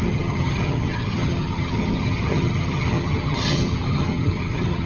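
Stunt-show propeller plane's engine running with a steady low hum, and a short hiss about three and a half seconds in.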